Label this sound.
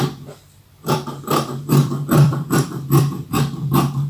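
scissors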